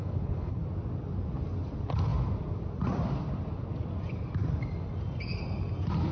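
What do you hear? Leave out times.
A volleyball being struck during a rally.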